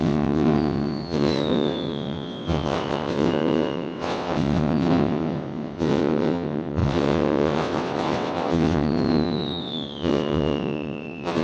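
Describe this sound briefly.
Fireworks display.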